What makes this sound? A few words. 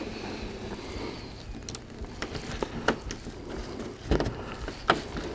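rail nippers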